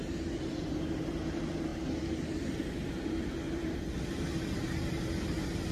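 Steady engine drone of airport apron machinery, with a constant low hum over a rumbling background.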